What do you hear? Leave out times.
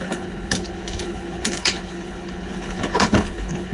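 Light, scattered clicks and taps of a small screwdriver working tiny body screws out of an RC lowrider's metal chassis.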